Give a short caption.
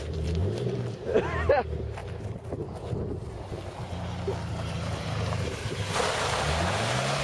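A 1992 Dodge Dakota pickup's engine running at low revs.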